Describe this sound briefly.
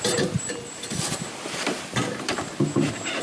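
Scattered faint clicks and soft knocks at irregular times.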